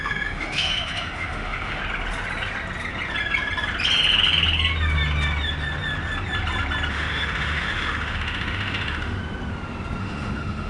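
Caged domestic canaries singing continuously in long rolling trills and warbles, with the loudest burst about four seconds in.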